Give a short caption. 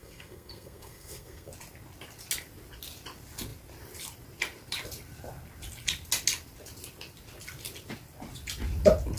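Close mouth sounds of a person eating by hand: chewing and crunching raw vegetables and rice, with many small wet clicks and smacks.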